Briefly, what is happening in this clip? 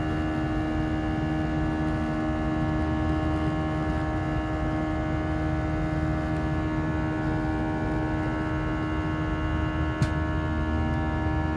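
Airbus A319's CFM56 turbofan heard from inside the cabin at climb power: a steady drone layered with a stack of steady buzzsaw tones from the fan.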